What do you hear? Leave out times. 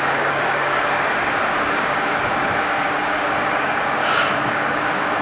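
Diesel railcar's engine running steadily as the car draws up and stands at the platform.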